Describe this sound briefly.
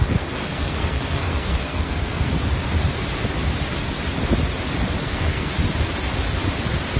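Strong wind buffeting the microphone over the steady rush of rough, white-capped sea churning along the ship's side, with a gusty low rumble that rises and falls.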